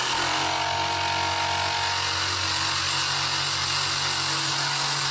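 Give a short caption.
A few light knocks.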